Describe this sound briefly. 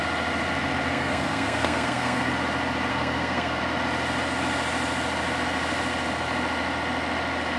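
IH Farmall 806 tractor engine running steadily while the wagon box behind it is raised to dump a load of corn silage.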